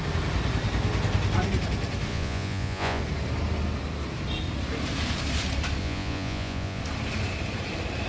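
Steady low rumble of road traffic with people talking in the background, and a few short knocks or scrapes.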